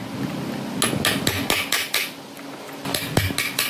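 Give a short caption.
Claw hammer striking old nails in weathered timber, in quick bursts of several light, clinking metal-on-metal blows with short pauses between bursts.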